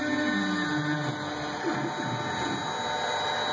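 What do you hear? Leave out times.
CNC foam router machining a foam block: the spindle runs with a steady whine and cutting noise, while the axis drive motors whine up and down in pitch as the head speeds up and slows down between moves.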